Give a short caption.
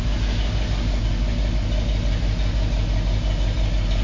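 1939 Dodge tow truck's swapped-in Cadillac V8 engine idling steadily, its even firing pulses running on without a change in speed.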